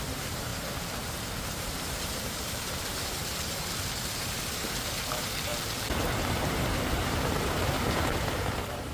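Heavy rain falling steadily on a paved street, a little louder from about five and a half seconds in.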